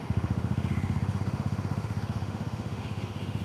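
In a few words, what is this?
engine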